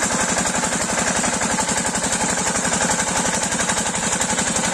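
8 hp single-cylinder diesel pumpset engine running steadily with a fast, even chug, while the water it pumps gushes from the outlet and splashes into a pool.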